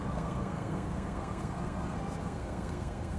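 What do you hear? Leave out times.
A steady low rumble, like a distant engine or wind on the microphone.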